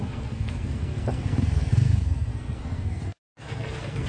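Street traffic: a low engine rumble from passing vehicles, swelling about two seconds in and breaking off for a moment near the end.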